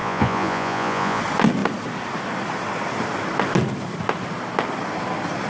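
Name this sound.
fireworks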